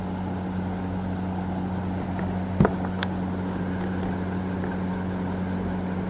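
Steady low hum with a hiss from a gas stove burner heating an iron tawa with a rice-flour roti on it. A light knock comes about two and a half seconds in.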